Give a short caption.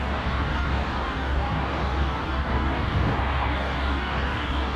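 Passenger trains moving slowly through a station.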